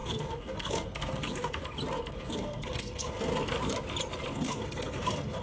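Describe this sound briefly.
Boat-trailer winch working steadily: a continuous, fast mechanical clatter of its gears and ratchet as the boat's line is worked.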